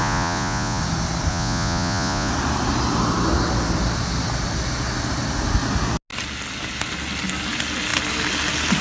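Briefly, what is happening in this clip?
Cicadas singing in the trees, a steady high-pitched pulsing chorus.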